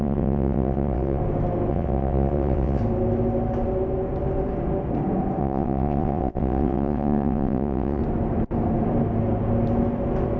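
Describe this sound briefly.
Scania K230UB city bus's five-cylinder diesel engine and drivetrain running under way, heard from inside the cabin as a steady hum with several held tones.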